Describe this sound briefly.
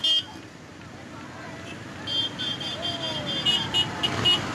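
A long stream of motorcycles riding past at low speed, their engines running and revving, with short horn toots sounding again and again.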